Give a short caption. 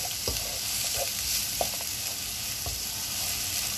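Minced garlic sizzling in hot oil in a nonstick pan, stirred with a wooden spatula that clicks and scrapes against the pan.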